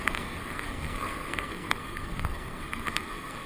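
Steady rush of a flooded whitewater river running through rapids, heard from a kayak in the current, with scattered sharp ticks.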